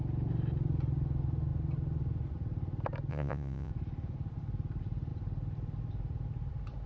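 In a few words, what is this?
engine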